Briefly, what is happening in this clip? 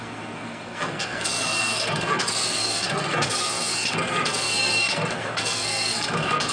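Camalot automated dispensing machine running: a steady low hum.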